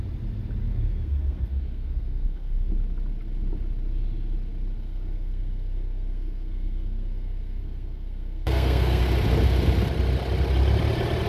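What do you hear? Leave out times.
Honda Accord's K24 2.4-litre four-cylinder pulling away and driving at low speed, breathing through a homemade intake with a K&N filter and the intake resonator removed.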